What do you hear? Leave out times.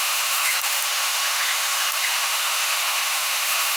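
Shallow stream running steadily over stones, with a few faint ticks and small splashes from hands working at the water's edge.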